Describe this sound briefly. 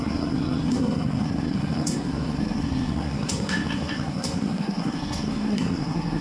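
A small motor running steadily with a low hum, with a few light clicks scattered through.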